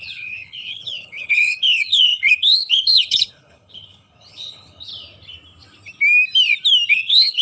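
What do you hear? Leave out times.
Oriental magpie-robin singing without pause.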